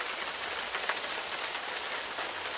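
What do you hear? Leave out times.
Steady rainfall, an even hiss with scattered small drop ticks.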